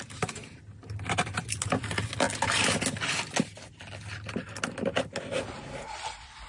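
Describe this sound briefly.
A tight cardboard mailer box being worked open by hand. The cardboard scrapes and rubs, with scattered clicks and taps as the tucked-in flap is pulled free and the lid lifted.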